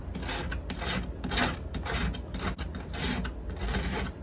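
Flat file rasping back and forth across the rivet heads of a chainsaw chain's master link, about two strokes a second, filing the rivets flush so the link can be knocked apart.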